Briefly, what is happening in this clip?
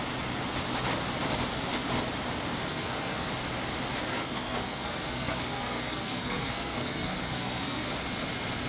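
Steady, loud drone of running engines, as of emergency vehicles idling, with a few faint steady whining tones above it.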